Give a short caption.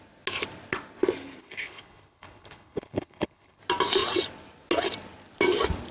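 A spatula scraping and knocking against a stainless-steel stand-mixer bowl as the whipped cream and cheese mixture is scraped out, in short irregular strokes with a few sharp taps.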